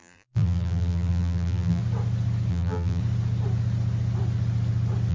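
A loud, steady low drone starts abruptly about half a second in and holds level throughout, with faint short higher sounds every second or so over it.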